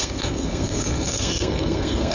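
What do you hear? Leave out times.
Close-up crunching bites into the hard chocolate and chopped-nut coating of an ice cream bar, with chewing between bites.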